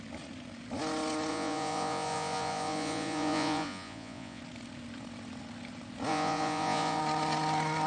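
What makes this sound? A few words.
hedge trimmer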